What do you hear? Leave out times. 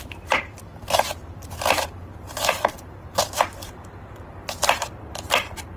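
Chef's knife dicing a shallot on a wooden cutting board.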